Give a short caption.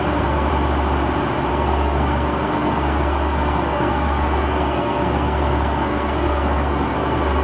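Chevalier CG-1440A universal cylindrical grinder running its automatic plunge-grinding cycle on fine feed, its 16-inch grinding wheel spinning at speed.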